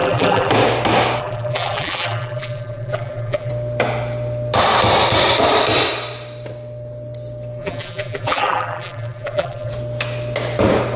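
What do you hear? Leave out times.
Hammer tapping in irregular runs of quick knocks.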